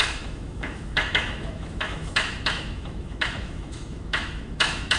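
Chalk writing on a blackboard: a quick, irregular run of short taps and scratches as each symbol is written, over a steady low room hum.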